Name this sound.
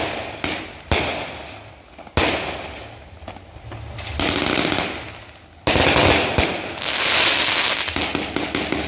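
firework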